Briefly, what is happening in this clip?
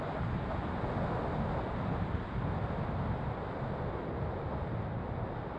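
Steady rush of airflow over the microphone of a camera riding on a radio-controlled glider in flight, swelling and easing in strength, with no motor tone heard.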